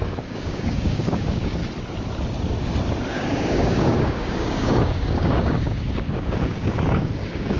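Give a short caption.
Wind buffeting the camera microphone with a low rumble, over ocean surf breaking and washing up the sand, the sound surging and easing.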